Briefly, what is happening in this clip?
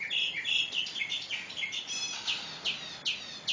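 Birds calling.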